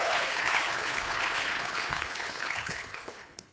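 Audience applauding, fading away about three seconds in, with a single brief click near the end.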